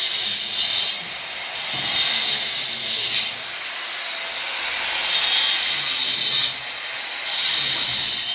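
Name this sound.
angle grinder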